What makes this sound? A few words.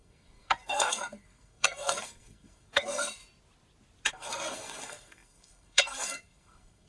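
handling noise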